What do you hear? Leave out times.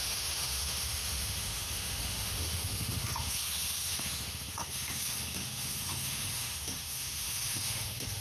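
Chilli chicken in sauce sizzling in an iron wok while a metal ladle stirs and scrapes through it, with sharp clinks of the ladle against the wok now and then. A steady low rumble runs underneath.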